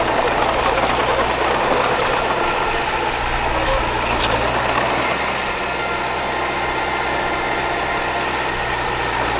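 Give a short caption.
Heavy diesel earthmoving machinery running steadily under work.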